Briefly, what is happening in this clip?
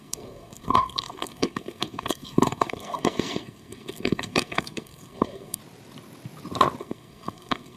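Close-miked crunching and chewing of a dry lump of edible clay.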